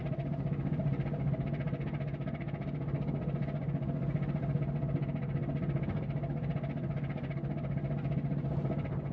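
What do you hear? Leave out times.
Ship's diesel engine running at a steady speed: a constant low drone with several steady higher hums above it, unchanging throughout.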